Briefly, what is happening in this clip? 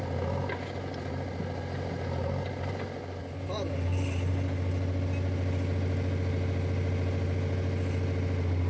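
Diesel engines of a JCB 3DX backhoe loader and a Swaraj tractor running steadily at idle.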